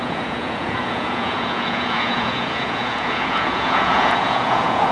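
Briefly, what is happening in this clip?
United Boeing 787 Dreamliner jet on final approach, passing low overhead.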